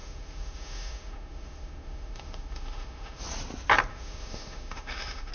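Handling noise from a small 3D-printed plastic cap cannon being worked by a gloved hand: light rustling and faint ticks, with one sharper click about three and a half seconds in.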